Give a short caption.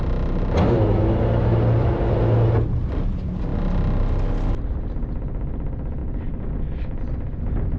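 Fishing boat's engine running with a steady low rumble. The sound changes abruptly several times.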